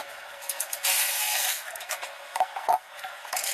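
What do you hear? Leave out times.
A wrench working the exhaust clamp bolts at the X-pipe of a C5 Corvette's exhaust, heard as several separate spells of scraping, ratchet-like metal sound with clicks between them.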